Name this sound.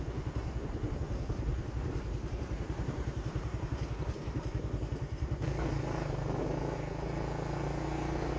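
motorcycle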